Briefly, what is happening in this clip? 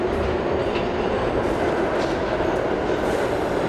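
Kawasaki R211A subway train's propulsion whine as it accelerates away from the platform.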